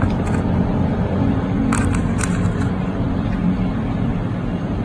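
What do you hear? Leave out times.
Breadcrumb-coated fried bread (kariman) pulled apart by hand, with a few short crackles from the crumb crust over a low steady hum.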